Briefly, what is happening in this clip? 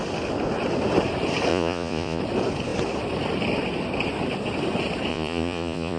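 Skis sliding and scraping over packed snow, with wind rushing across the microphone during the descent.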